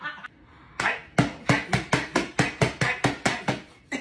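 Hands slapping rapidly on a kitchen countertop: a steady run of sharp knocks, about four or five a second, starting about a second in after a short lull.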